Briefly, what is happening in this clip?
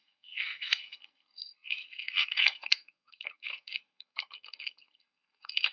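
Irregular crackling and scraping from a high-altitude balloon payload jostling near the top of its flight, in air so thin that nothing else is heard.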